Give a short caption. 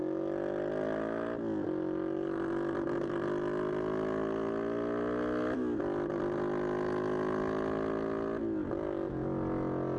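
Honda motorcycle engine with an open exhaust, ridden on the road: the pitch climbs as it accelerates and drops sharply at each of several gear changes.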